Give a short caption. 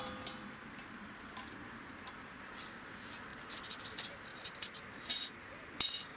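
Metal camping gear clinking and clattering as it is handled: a string of separate knocks and rattles.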